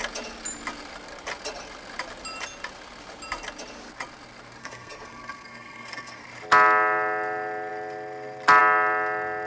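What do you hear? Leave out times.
Clockwork clicking and ticking.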